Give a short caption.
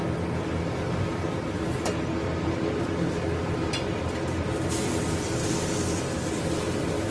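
Steady kitchen background hum with a few sharp clinks of utensils.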